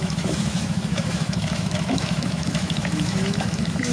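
Coconut milk dribbling and splashing from a hand-squeezed fistful of grated coconut into a plastic colander, with faint scattered drips over a steady low hum.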